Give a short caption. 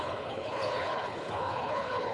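A basketball being dribbled on a hardwood gym court, with voices carrying through a large hall.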